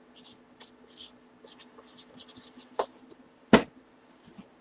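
Marker pen writing on a cardboard box in short scratchy strokes, with two sharp clicks about three and three-and-three-quarter seconds in, the second the loudest.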